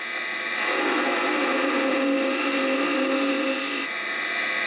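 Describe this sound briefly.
Wood lathe spinning a goblet blank while a hand-held turning tool cuts its thin stem: a steady hiss of cutting over the lathe's hum, broken by many short gaps where the tool lifts off the wood.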